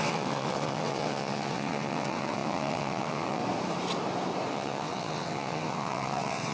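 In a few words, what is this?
vehicle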